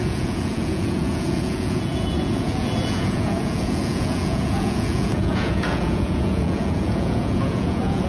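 Ghewar batter frying in a hexagonal mould in a pan of hot ghee: a steady hiss over a constant low rumble, with a couple of faint knocks about five and a half seconds in.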